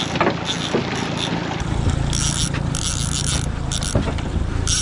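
Conventional fishing reel being cranked to bring in a hooked salmon, its gears clicking rapidly in spells of about a second, over a low steady hum.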